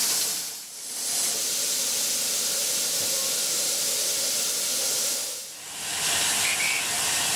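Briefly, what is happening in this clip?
Steam hissing steadily from the standing West Country class steam locomotive 'Taw Valley', with a few faint knocks and two brief dips in the hiss.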